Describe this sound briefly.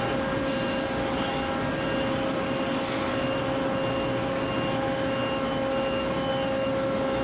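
Heavy-lift crane machinery running with a steady, droning hum while it hoists a load.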